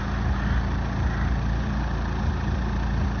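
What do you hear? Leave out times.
A road vehicle's engine idling steadily, a low even rumble with no change in speed.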